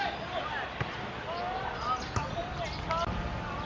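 A football being kicked on the pitch: two sharp thuds, about a second in and about two and a half seconds in, the second the louder, over players' shouting.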